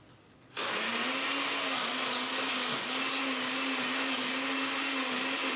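Hamilton Beach Wave Crusher blender (model 54221, 700 W, glass jar) switched on about half a second in, its motor running at a steady pitch as it blends frozen berries and ice into a smoothie.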